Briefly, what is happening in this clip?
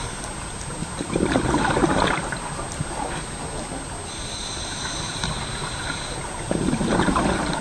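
Scuba diver breathing underwater through a regulator.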